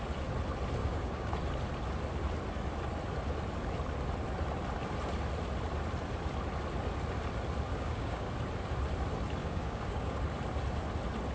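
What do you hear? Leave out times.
Shallow creek pouring over the edge of a low concrete slab: a steady, unbroken rush of white water.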